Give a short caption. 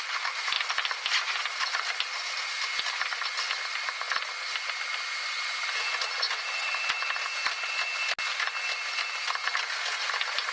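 Cab sound of a Tobu 50000-series electric train running along the line, sped up sixfold. It is a continuous high-pitched rattling hiss full of rapid clicks, with a steady thin whine running through it.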